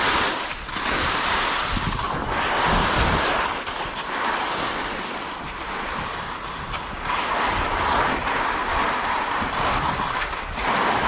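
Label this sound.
wind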